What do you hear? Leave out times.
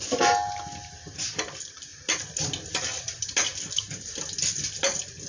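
Cumin seeds and whole round red chillies crackling in hot ghee in a small steel pan: a steady sizzle with many irregular sharp pops as the tempering (tadka) fries.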